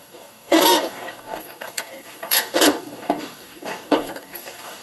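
Metal parts knocking and clinking as a tractor frame-extension piece and its bolts are handled and fitted: about half a dozen sharp knocks, the loudest a brief scraping clank about a second in, some with a faint high ring.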